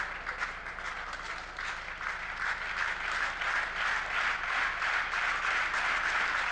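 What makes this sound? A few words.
crowd applause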